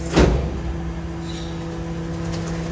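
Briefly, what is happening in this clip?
Electric rear-loader garbage truck's hydraulic bin lifter humming steadily as it tips wheelie bins into the hopper.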